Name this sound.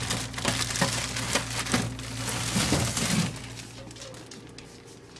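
plastic bag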